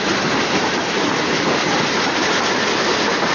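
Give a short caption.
Freight train of tank cars and covered hoppers rolling past close by: a steady rumble and rattle, with the wheels clicking over the rails.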